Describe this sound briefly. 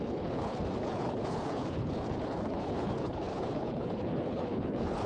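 Wind blowing across the microphone: a steady, loud, rumbling buffet.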